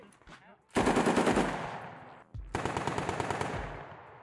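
Two short bursts of automatic fire from an M240 belt-fed machine gun, the second about a second after the first ends, each a rapid even string of shots whose report trails off after it.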